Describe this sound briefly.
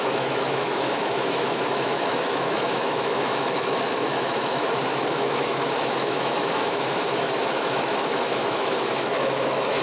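Airbrush spraying in front of a running hobby spray booth fan: a steady rushing hiss that swells briefly a few times.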